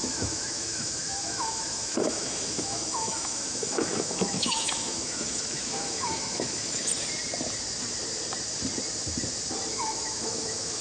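Jungle ambience: a steady high-pitched insect buzz, with a bird repeating a short call about once a second and a few sharp clicks around the middle.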